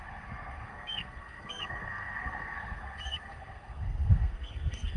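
Hooves of a herd of young Friesian horses galloping over grass, a dull drumming that gets much louder near the end as the herd comes close. Short high bird calls sound about five times over it.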